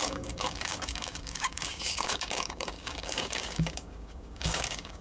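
Trading card pack wrapper being torn open and crumpled in the hands: a run of irregular crinkles and rips, with one sharp snap about halfway through.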